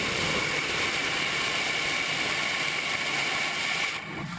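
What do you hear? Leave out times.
Masten Katana KA6A regeneratively cooled LOX/IPA rocket engine firing on a static test stand at about 2,800 lbf of thrust.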